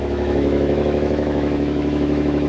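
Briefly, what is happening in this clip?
Infiniti G37's 3.7-litre V6 idling steadily right after being jump-started on a dead battery, its idle note shifting slightly a couple of times.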